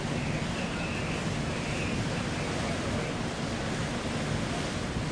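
Steady rushing noise of rough sea churning against the ship's side, mixed with wind on the microphone, over a low, even machinery hum.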